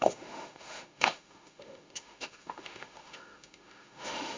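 Hands kneading and pressing firm bread dough in a plastic basin: a few sharp slaps and knocks in the first second and a half, then softer pressing and rubbing, with a short rustle near the end.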